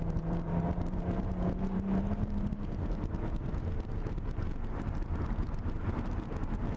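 2008 Audi TT's 3.2 VR6 engine, with its exhaust resonator replaced by a straight pipe, pulling under acceleration, heard from inside the cabin: its note rises for about three seconds, then falls away into a steady rumble of road noise.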